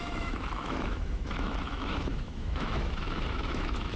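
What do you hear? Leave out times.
Wind rushing over the action camera's microphone as a mountain bike rolls down a dirt trail over wet leaves, with a steady low rumble from the tyres and frame.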